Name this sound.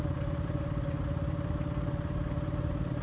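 engine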